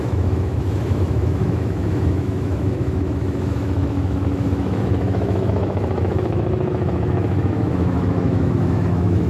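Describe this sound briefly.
Wind buffeting the microphone on a moving tour boat's open deck, over the boat's steady engine drone and rushing water.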